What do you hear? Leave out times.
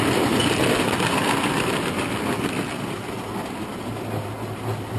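Hornby OO-gauge model train, a Class 47 diesel hauling tank wagons, running round the track. Its motor hums and its wheels rattle over the rails.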